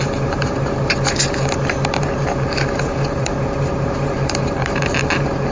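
Inside a city bus: the engine runs with a low, evenly pulsing hum, while the cabin gives off scattered clicks and rattles.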